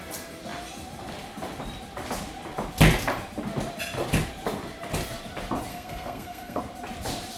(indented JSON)
{
  "title": "Ventnor, Isle of Wight, UK - British bar sounds (John L Armstrong)",
  "date": "2014-05-05 13:00:00",
  "description": "Ventnor restaurant bar during local arts festival, customers chatting, ordering drinks and food. Waiters carrying food to dining tables.",
  "latitude": "50.59",
  "longitude": "-1.21",
  "altitude": "15",
  "timezone": "Europe/London"
}